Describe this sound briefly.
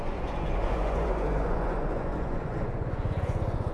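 A road vehicle's engine running as it passes close by.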